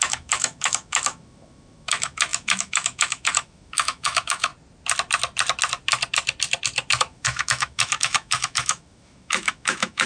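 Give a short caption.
Cherry MX Board 1.0 TKL RGB mechanical keyboard with clicky Cherry MX Blue switches being typed on in a sound test.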